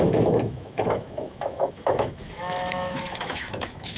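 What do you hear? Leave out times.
Handling noise at close range: rustles, light knocks and bumps against the capsule pod's plastic shell.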